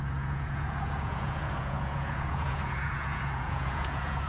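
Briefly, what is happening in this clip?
Volvo VNL semi truck's diesel engine idling steadily, heard from inside the cab, with highway traffic going by.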